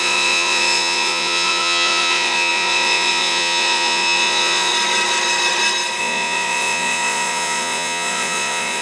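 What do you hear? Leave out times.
Band saw resawing a thick plank on edge into a thin veneer slice: the blade cutting steadily through the wood, a steady whine with several tones over the saw's running noise.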